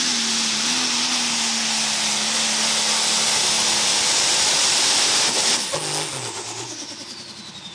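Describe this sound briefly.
Light pro stock pulling tractor's turbocharged diesel engine running flat out under load, with a loud, steady engine note and a high turbo whistle.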